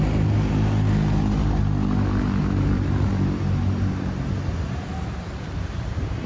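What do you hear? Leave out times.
Busy street ambience.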